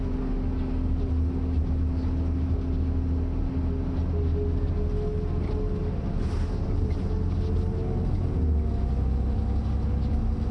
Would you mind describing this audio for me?
Sound effects > Vehicles
I recorded the engine and transmission sounds when riding the Mississauga Transit/MiWay buses. This is a recording of a 2005 New Flyer D40LF transit bus, equipped with a Cummins ISL I6 diesel engine and Voith D864.3E 4-speed automatic transmission. This bus was retired from service in 2023.